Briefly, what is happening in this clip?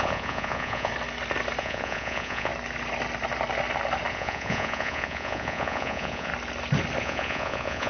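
Battered chicken thighs deep-frying in a pan of hot oil: a steady bubbling crackle, with four sharper pops spread through it.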